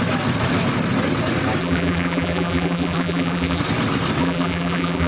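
Drag-racing car engine idling at the starting line, a steady loud low rumble that holds even without revving up.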